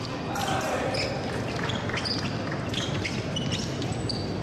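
Sports shoes squeaking and thudding on a hall floor in quick, irregular steps, with a murmur of voices underneath.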